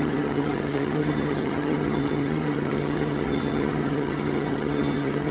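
The electric blower fan of a 2007 Gemmy airblown inflatable running with a steady hum, keeping the inflatable inflated.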